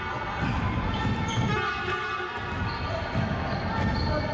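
Basketball being dribbled on a wooden gym floor, with sneakers squeaking in short high chirps and the echo of a large hall.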